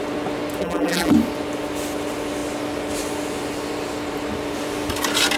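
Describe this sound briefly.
Parts being handled and set into a cardboard box.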